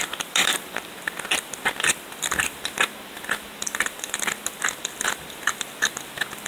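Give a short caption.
A cat chewing a raw chicken wing, crunching through the bone with its teeth in faint, quick, irregular crunches.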